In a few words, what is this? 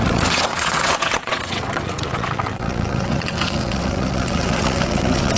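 car tyre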